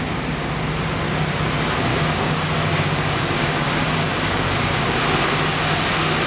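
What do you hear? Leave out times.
Diesel-electric locomotives of a coal train (NSW 82 class) working upgrade through a rock tunnel, their engines drumming steadily and growing louder as they approach the tunnel mouth.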